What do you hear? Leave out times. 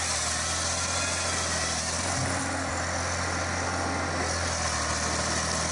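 Timberjack wheeled forestry harvester's diesel engine running steadily under load, with hydraulic whine as the harvester head grips and feeds a log.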